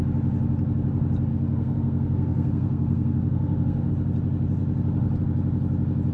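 In-cab sound of a 2013 Chrysler 300C's 5.7-litre Hemi V8, straight-piped with gutted cats and no mufflers or resonators, cruising steadily at about 50 mph. A steady low exhaust hum that holds one pitch, with road noise; at cruise it is fairly quiet.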